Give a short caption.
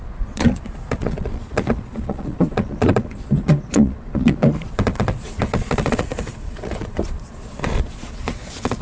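Jaguar X-Type door latch, handle and linkage rods worked by hand with the door card off, giving repeated irregular clicks and clacks as the latch is tried for release.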